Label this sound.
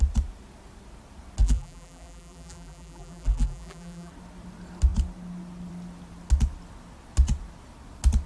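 computer clicks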